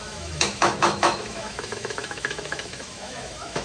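Metal teppanyaki spatula and tongs clacking on a hot steel griddle: a quick cluster of sharp strikes about a second in and one more near the end, over the sizzle of food cooking.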